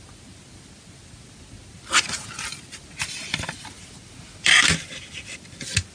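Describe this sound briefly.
Plastic CD jewel case being handled: a few sharp clicks and taps, soft rustling as it is turned over.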